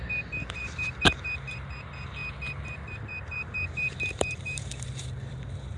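A handheld metal-detecting pinpointer beeping rapidly and evenly, about five short high beeps a second, which stop about four and a half seconds in; the owner says the pinpointer is playing up. Two sharp clicks are heard during the beeping.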